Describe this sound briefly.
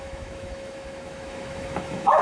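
Oyster knife prying at the hinge of a large oyster.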